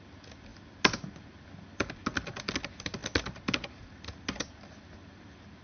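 Typing on a computer keyboard: one keystroke about half a second in, then a quick run of keystrokes lasting about three seconds.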